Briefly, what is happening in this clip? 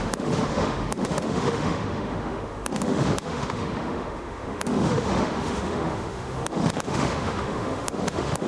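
Stealth Fireworks 'Emerald Nights' multi-shot cake firing in quick succession: repeated shots and aerial bursts with many sharp pops and crackles.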